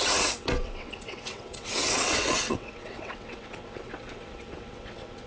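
Ramen noodles slurped twice in quick pulls, with a sharp knock between the two, then quiet chewing with small wet clicks.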